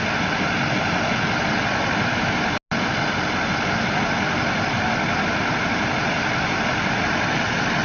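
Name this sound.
vehicle engine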